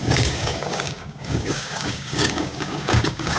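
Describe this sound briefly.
Unboxing handling noise: cardboard box flaps and packaging handled, with plastic wrap and paper crinkling and rustling in irregular spells and scattered sharp clicks and taps.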